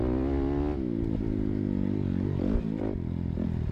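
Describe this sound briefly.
Dirt bike engine being ridden off-road, the revs rising and falling again and again as the throttle is worked, with occasional clattering knocks.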